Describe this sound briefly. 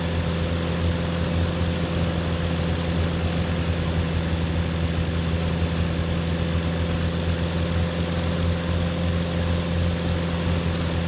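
Rotax 914 turbocharged flat-four aircraft engine running at a steady idle, propeller turning, with no change in speed.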